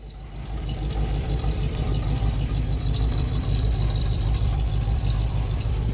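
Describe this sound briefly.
GAZ-53 truck's V8 petrol engine idling steadily, heard from the cab.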